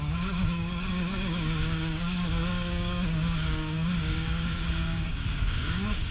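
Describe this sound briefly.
1989 Suzuki RM125's two-stroke single-cylinder motocross engine ridden hard, revving up and easing off again and again, its pitch rising and falling in repeated sweeps.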